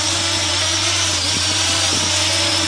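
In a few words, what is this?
drone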